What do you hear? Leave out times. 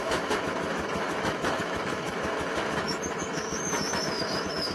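Track motor car (speeder) engine running steadily as the car rolls along the rails.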